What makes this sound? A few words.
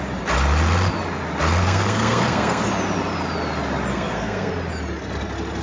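tractor engine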